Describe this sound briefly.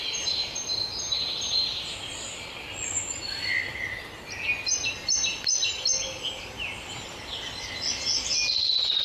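Songbirds singing.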